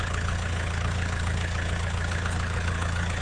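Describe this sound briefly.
A few clicks and knocks.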